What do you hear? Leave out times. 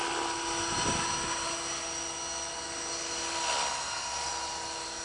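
Align T-Rex 500 radio-controlled helicopter in flight at a distance.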